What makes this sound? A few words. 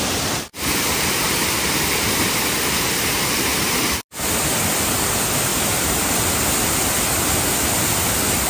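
waterfall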